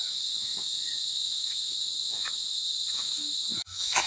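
Steady, shrill chorus of insects, an unbroken high drone. It drops out for an instant about four seconds in and comes back louder.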